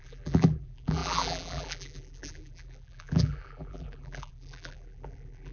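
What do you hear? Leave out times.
Trading cards being gathered up off a tabletop by hand.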